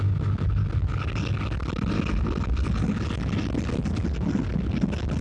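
Wind buffeting the microphone of a moving motorcycle in a strong crosswind, with the Bajaj Pulsar 180F's 180cc single-cylinder engine running underneath.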